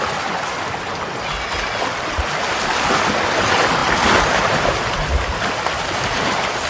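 Steady rushing noise of sea surf and wind, swelling a little about halfway through.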